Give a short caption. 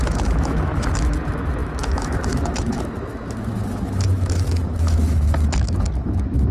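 A vehicle in motion: steady low rumble and ride noise with frequent rattles and clicks.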